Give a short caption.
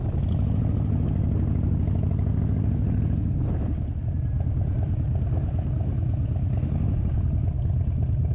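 Harley-Davidson V-twin motorcycle engine running under way, a steady engine note.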